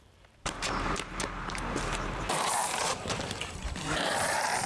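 Longboard on asphalt: the wheels start rolling suddenly about half a second in, with a few sharp clacks in the first second, then a steady rolling hiss and rumble with louder noisy stretches later on.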